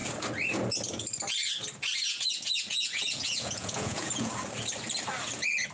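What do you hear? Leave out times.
A flock of aviary lovebirds chirping and twittering with many short, high calls, with bursts of wing flapping as birds fly on and off a perch.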